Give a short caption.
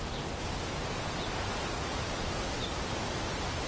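A steady rushing hiss of outdoor ambience, with a few short, high bird chirps scattered through it.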